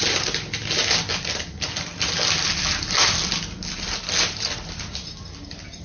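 Crinkling, rustling handling noise with many small clicks and one sharper click about three seconds in, as glass bangles are picked up and handled.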